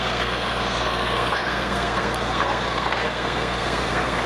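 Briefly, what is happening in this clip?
Borewell drilling machine running steadily: a constant machine hum under a dense, even rush of drilling noise.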